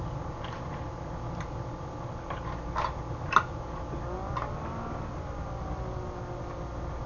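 A metal utensil clinking a few times against a stainless steel pot, the loudest click a little past three seconds in, over a steady hum.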